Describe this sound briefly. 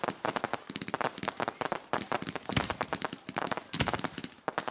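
Fireworks firing: a dense, continuous run of crackling and popping.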